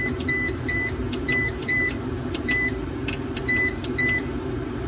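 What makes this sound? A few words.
inverter beeper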